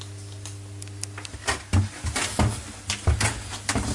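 Footsteps on wooden deck planks: a string of irregular thumps starting a little under two seconds in, over a steady low hum.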